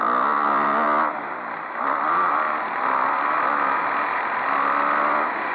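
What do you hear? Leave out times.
Motocross bike engine revving hard and easing off over and over as it rides a dirt track, heard close up from a camera on the bike.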